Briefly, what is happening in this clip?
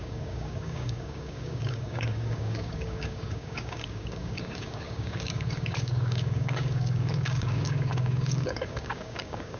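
Close-up chewing and biting of soft mochi daifuku, with many small wet mouth clicks and smacks.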